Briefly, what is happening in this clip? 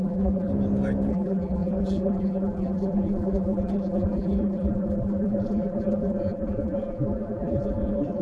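Steady engine drone of a car cruising, heard from inside the cabin and holding nearly one pitch.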